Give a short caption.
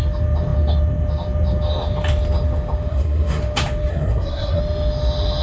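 Locomotive cab while running light on its own: a steady low rumble with a constant hum.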